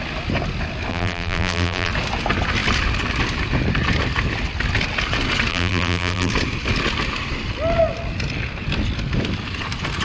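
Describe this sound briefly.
Mountain bike descending a rough dirt singletrack: continuous tyre noise over dirt and rocks with the bike rattling and clattering, and wind buffeting the microphone.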